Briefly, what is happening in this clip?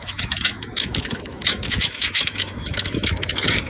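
A padlock and heavy metal chain being handled, clinking and scraping.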